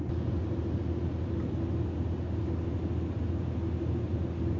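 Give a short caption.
Pancake batter cooking in a nonstick frying pan, over a steady low hum.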